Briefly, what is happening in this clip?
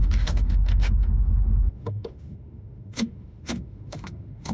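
Sharp clicks of Mercedes-Benz dashboard controls, an air-vent thumbwheel and climate-control buttons, over a steady low rush of car-cabin background noise.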